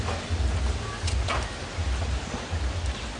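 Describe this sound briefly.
Kitchen knife tapping on a wooden cutting board as rose apples are cut into pieces. A few sharp separate taps.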